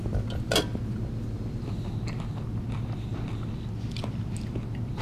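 A person eating waffles: faint chewing and biting sounds with scattered small ticks, a sharp click a little under half a second in and a short rustling burst near the end, over a low steady hum.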